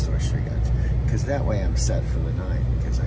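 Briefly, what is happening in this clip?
Semi-truck's diesel engine running with a steady low rumble, heard inside the cab, with indistinct voice sounds over it a few times.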